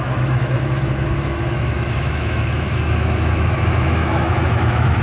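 Road traffic passing on a city street: a steady vehicle hum with a low engine drone, slowly growing louder.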